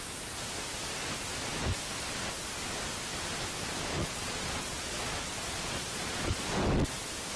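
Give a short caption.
Loud, steady static hiss.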